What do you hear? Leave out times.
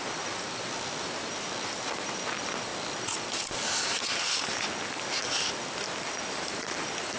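Scratchy rustling and soft clicks of a small kitten squirming on a blanket as it is petted and handled, over a steady low hiss.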